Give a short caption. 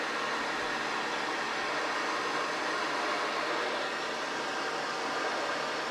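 Upright vacuum cleaner running steadily as it is pushed over carpet, a constant motor whirr with a low hum.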